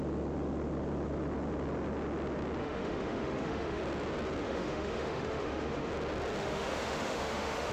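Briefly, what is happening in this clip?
Light aircraft's piston engine and propeller droning steadily, heard loud from on board along with the rush of air.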